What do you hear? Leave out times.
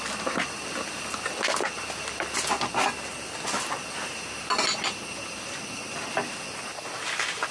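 Stainless steel gooseneck drip kettle handled and set down on a stove top: scattered sharp metallic clinks and knocks.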